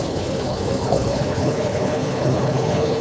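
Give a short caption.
Formula One cars' 2.4-litre V8 engines.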